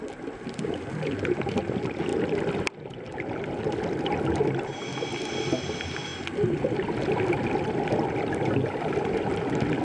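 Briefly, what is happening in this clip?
Scuba breathing heard underwater.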